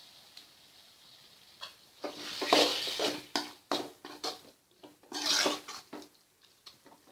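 A metal spoon stirring and scraping thick, wet masala around an aluminium kadai. Irregular scraping strokes and clinks against the pan start about two and a half seconds in and are loudest twice, near the start and again about two-thirds of the way through. Before them there is only a faint sizzle.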